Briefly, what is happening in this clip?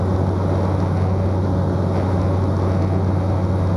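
Cessna 208 Caravan's turboprop engine and propeller running steadily in flight, heard inside the cockpit: an even, unchanging drone with a strong low propeller hum.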